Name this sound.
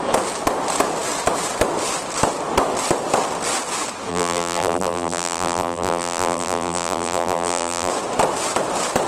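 fireworks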